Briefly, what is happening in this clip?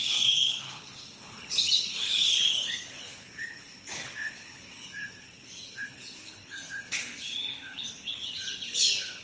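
Purple swamphens calling.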